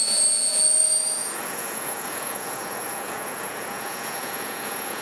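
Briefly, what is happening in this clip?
Model jet turbines (four JetsMunt M166) on a large RC airliner running on the ground.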